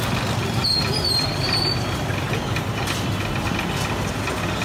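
Steady low rumble of street traffic and engines, with a few faint knocks and a brief thin high squeak about a second in.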